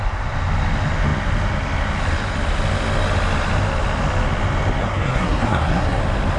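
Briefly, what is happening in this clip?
Wind rushing over a hood-mounted camera's microphone, with engine and tyre rumble from a car on the road.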